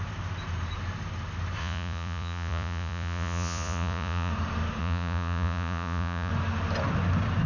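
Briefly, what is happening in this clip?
Diesel engines of a CAT 320D RR excavator and a dump truck running steadily at work, with a constant low hum.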